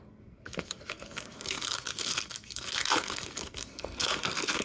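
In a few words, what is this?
card pack wrapper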